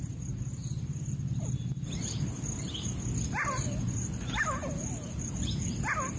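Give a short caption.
Grey francolin calling.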